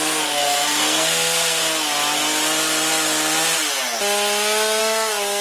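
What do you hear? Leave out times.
Stihl chainsaw running as it carves into wood.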